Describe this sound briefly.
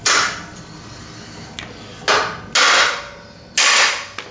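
Hammer strikes and metal clanks on a steel frame rail.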